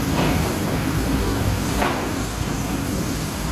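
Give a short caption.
Wide-belt sanding machine and its dust extraction running with a steady noisy hum.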